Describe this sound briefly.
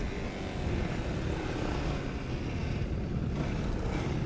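Stock 2019 Yamaha YFZ450 ATV's single-cylinder four-stroke engine being ridden hard, its note rising and falling again and again as it revs up and shifts.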